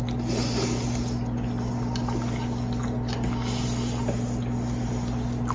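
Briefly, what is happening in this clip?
Close-up chewing and soft mouth sounds of someone eating mashed potatoes and chicken, with faint irregular smacks, over a steady low hum.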